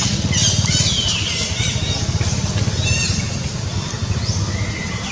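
High, falling squeals from a wet infant macaque, one about one and a half seconds in and another near the end, with short chirps between, over a steady low rumble.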